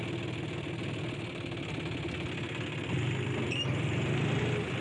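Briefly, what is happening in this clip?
John Deere 5105 tractor's three-cylinder diesel engine running steadily while pulling a two-bottom mouldboard plough through loose soil.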